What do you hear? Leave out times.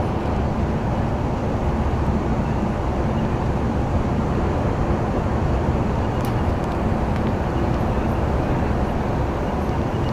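Inside a Temsa coach cruising on a motorway.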